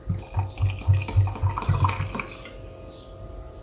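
Water poured from a glass vessel into a plastic blender beaker, pulsing about four times a second for the first two seconds, then trailing off faintly.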